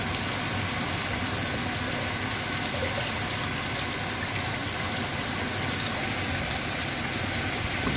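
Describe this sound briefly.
Floured fish fillets frying in a pan of hot oil: a steady sizzle with a few faint pops.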